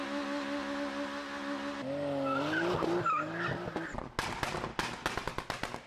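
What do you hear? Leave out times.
Tuned performance cars in quick succession: engines revving up and down and pulling through the gears, including a turbocharged Audi S2 coupé accelerating away, with tyre squeal from a Nissan Skyline R34 drifting.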